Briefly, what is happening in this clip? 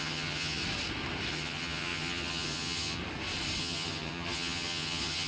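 Oxy-acetylene cutting torch running as it cuts through steel plate.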